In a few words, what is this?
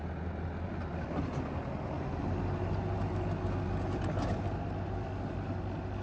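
tractor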